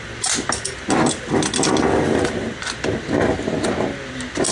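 An adjustable spanner tightening the fill-whip fitting on a 3-stage PCP hand pump, with intermittent metallic clicks and scraping of the spanner on the fitting. The fitting is tightened with a spanner because it has no bonded O-ring and would otherwise leak.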